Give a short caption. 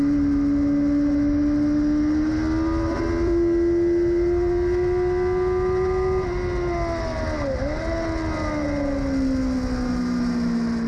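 Yamaha R6's inline-four engine running on track, firing on only three cylinders.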